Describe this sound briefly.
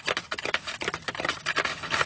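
Machete chopping bamboo: a long run of sharp chops that come faster and faster.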